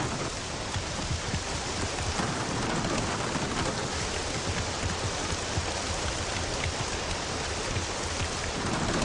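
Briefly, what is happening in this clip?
Heavy rain pouring steadily: a dense, even hiss of rain.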